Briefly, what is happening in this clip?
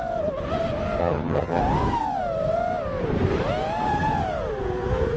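Racing quadcopter's Lumenier POPO 2206 2450 kV brushless motors and propellers whining in flight.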